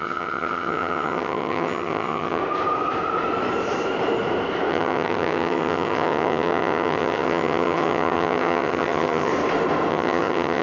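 Subway train pulling out past the platform: steady rolling and clatter of steel wheels on the rails, with a high whine that rises in pitch from about a half to two and a half seconds in, then holds steady as the last car goes by.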